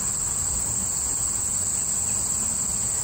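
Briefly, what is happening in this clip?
Steady chorus of insects, a continuous high-pitched trill that does not change.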